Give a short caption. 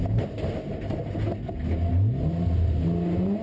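BMW M3 race car engine heard from inside the cockpit at race pace, revs climbing through the gears and dropping sharply under braking and downshifts.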